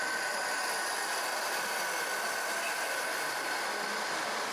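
Radio-controlled scale semi truck driving with a long pipe load: a steady mechanical whine with one constant high tone over an even rolling noise.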